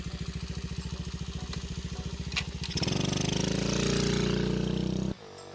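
Honda Monkey's single-cylinder four-stroke engine, bored up to 75cc with a Kitaco kit and breathing through a Takegawa Z muffler, idling with an even pulsing beat. A little past halfway it is revved up and held for about two seconds. It then breaks off suddenly, leaving a quieter steady sound.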